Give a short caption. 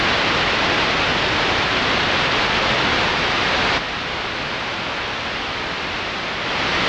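FM radio static: a steady hiss from a phone's FM tuner with no station coming in as the dial is moved. The hiss steps louder and softer several times.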